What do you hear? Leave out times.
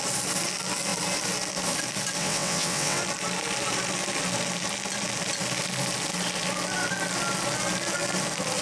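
Lamb, leeks and bean sprouts sizzling steadily in fat on a domed cast-iron jingisukan grill pan.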